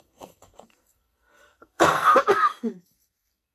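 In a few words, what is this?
cough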